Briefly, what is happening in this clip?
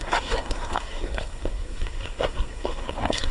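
A person chewing crisp, crunchy stir-fried food close to a clip-on microphone: a steady run of sharp crunches.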